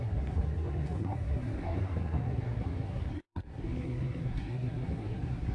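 Busy street noise: a steady low traffic rumble with passers-by's voices over it. The sound cuts out for a split second a little past halfway.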